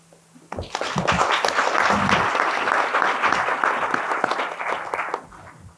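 Audience applauding, starting about half a second in, with some sharp louder claps standing out, and dying away near the end.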